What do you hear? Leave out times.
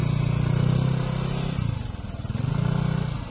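Automatic motor scooter's engine revving in three surges, easing off between them, as it is pushed out of deep mud: the rear wheel is bogged down and the engine is straining under load.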